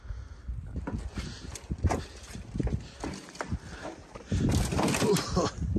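Footsteps and scuffing as a person clambers over wet ground and scrap debris, with irregular knocks and thumps. A man's voice comes in near the end.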